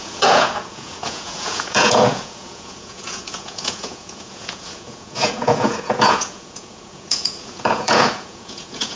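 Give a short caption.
Component reels and the reel holder of a pick-and-place machine being handled as a reel is taken off: scattered clicks and knocks.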